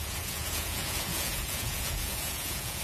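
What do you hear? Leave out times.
Torrential rain hitting the roof and windshield of a car at highway speed, heard from inside the cabin. It is a steady, loud hiss over the low rumble of tyres on the flooded road.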